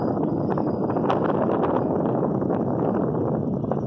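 Wind buffeting the microphone high up under a parasail: a steady, loud, low rushing noise, with a few faint clicks over it.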